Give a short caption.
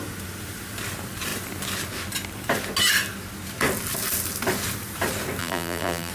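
A thepla frying on a hot iron tawa.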